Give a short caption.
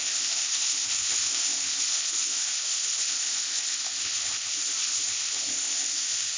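Cubed pumpkin, potato, pointed gourd and soaked chickpeas sizzling steadily in hot mustard oil in a non-stick frying pan, turned now and then with a wooden spatula.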